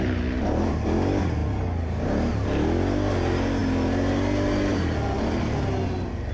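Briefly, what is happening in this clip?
Can-Am ATV engine running hard, revving up and falling back over and over as it is ridden through a twisting dirt trail, over a heavy constant low rumble.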